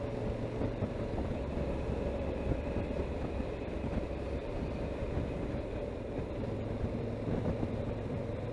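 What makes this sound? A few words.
motorcycle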